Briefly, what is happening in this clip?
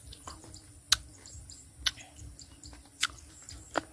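A person chewing crunchy sour cà na fruit close to the microphone.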